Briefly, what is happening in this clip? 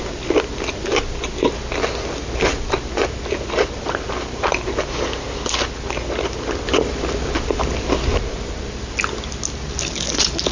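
Crunching and chewing of fried chicken.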